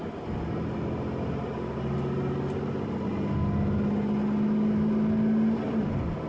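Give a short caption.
Dennis Trident 2 double-decker's diesel engine and ZF gearbox, heard from inside the lower deck as the bus pulls hard.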